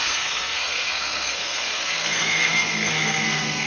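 Angle grinder with a 1 mm cutting disc slicing through the rusty sheet steel of a VW T4 tailgate's window frame: a loud, steady hissing grind.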